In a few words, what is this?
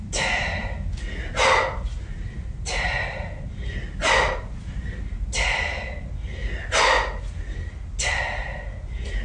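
breathing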